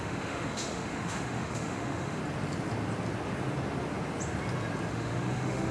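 Steady, distant rushing drone of two Lockheed Martin C-130J-30 Super Hercules four-engine turboprops passing high overhead. A few short, high bird chirps come about one, two and nearly four and a half seconds in.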